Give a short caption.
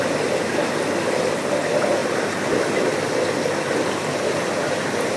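Saltwater aquarium's circulating water: a steady, unbroken rush and trickle of pumped water.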